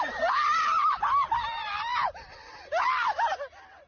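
A woman screaming loudly in fright in a run of long, high-pitched shrieks with short breaks between them, the last dying away shortly before the end.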